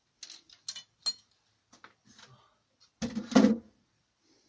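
Wooden hive frame being scraped clean of softened wax residue with a metal scraper over a bin: a run of light scraping clicks and taps, then a louder burst of knocking and scraping about three seconds in.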